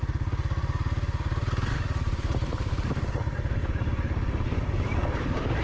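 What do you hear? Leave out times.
Kawasaki KLX300 dirt bike's single-cylinder four-stroke engine running steadily as it rides down a rocky single track.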